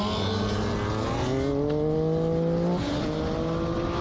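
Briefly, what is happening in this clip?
Motorcycle engine at racing speed on a circuit.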